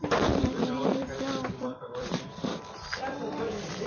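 Indistinct children's voices, with a burst of rustling from the phone being handled about a third of a second in.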